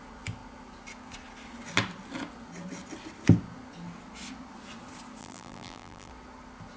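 Fingertip handling of a Huawei Mate 20's opened middle frame: soft rubbing with a few small clicks and taps, the sharpest knock about three seconds in, over a faint steady hum.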